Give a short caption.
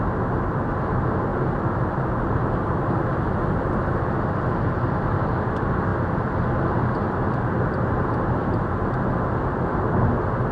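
Steady tyre and wind noise heard inside a Volkswagen Scirocco's cabin while cruising at motorway speed.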